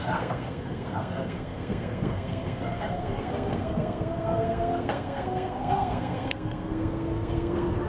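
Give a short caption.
Interior running sound of a Keikyu New 1000 series train: the Toyo IGBT-VVVF inverter whines over the rumble of the wheels and rises in pitch as the train accelerates.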